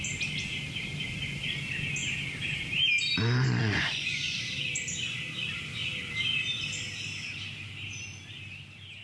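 Outdoor ambience of birds chirping over a soft steady hiss. About three and a half seconds in there is one brief, louder, low-pitched sound.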